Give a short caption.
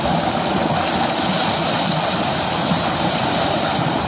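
Tubewell outflow: a thick jet of water gushing from the pipe and pouring into a concrete tank, a steady rushing splash.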